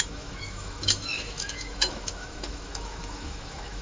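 Small metal wall-mount brackets and their hardware clicking and clinking as they are handled and set against the wall: about five sharp, separate clicks, the loudest about a second in.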